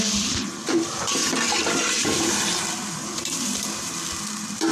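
Water swirling and sloshing in a cooking pot as a spoon stirs freshly added water into the chicken-and-potato masala for pulao, loudest in the first couple of seconds. A short loud knock comes near the end.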